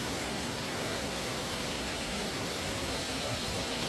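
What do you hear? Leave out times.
A steady, even rushing noise with no distinct events.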